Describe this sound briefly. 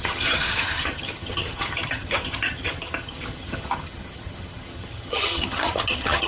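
Close-miked eating sounds: wet chewing of braised pig's trotters and noodles, with sharp clicks of chopsticks and dishes throughout.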